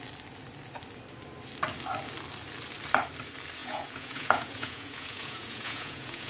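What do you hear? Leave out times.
Potato bhaji sizzling gently in a hot nonstick pan.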